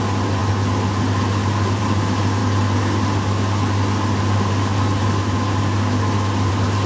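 Hoover Dynamic Next washing machine spinning its load at speed: a steady hum and whine from the motor and drum. About seven seconds in the motor drive cuts off abruptly as the final spin ends and the drum begins to coast down.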